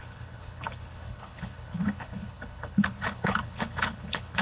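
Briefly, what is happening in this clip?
A child's hands slapping and splashing water inside a plastic bucket.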